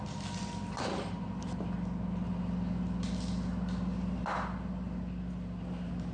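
Ice cubes knocked out of a plastic ice cube tray into a glass bowl: two sharp clatters, about a second in and about four and a half seconds in. A steady low hum runs underneath.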